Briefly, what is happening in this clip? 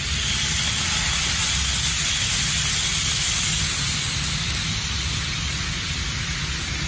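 N gauge model trains running on the layout track: a steady hissing rolling noise of wheels and motor.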